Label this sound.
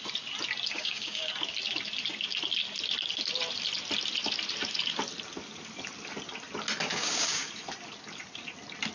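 meat pounding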